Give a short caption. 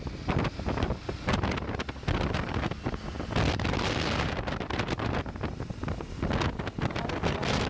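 Wind buffeting the microphone of a camera on a moving motorcycle, with gusts coming in uneven bursts over the motorcycle's engine running underneath.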